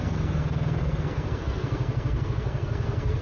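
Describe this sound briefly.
Motorcycle engine running at low road speed with a fast, even beat of firing pulses.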